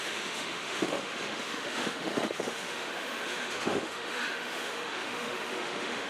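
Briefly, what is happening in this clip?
Freight cars of a passing manifest train (tank cars, a lumber flatcar, autoracks) rolling by, a steady rumble of steel wheels on rail broken by several sharp clacks as wheelsets cross rail joints.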